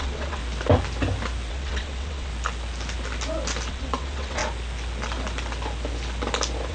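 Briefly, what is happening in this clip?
Scattered faint clicks and taps over a steady low hum.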